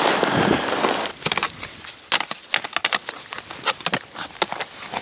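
Crunching steps through deep powder snow for about a second and a half. Then a run of sharp, irregular clicks and knocks as snowshoes with metal crampons and bindings are handled and strapped onto a backpack.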